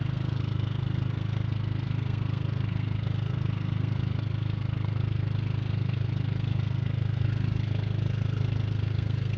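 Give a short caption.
Outrigger boat's engine running steadily under way, a constant low drone.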